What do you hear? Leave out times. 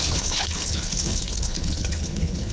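Fish fillets sizzling in butter in a hot skillet, with a metal spatula scraping and clicking against the pan now and then as the fillets are lifted out.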